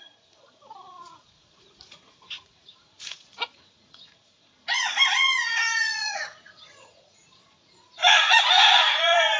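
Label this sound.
rooster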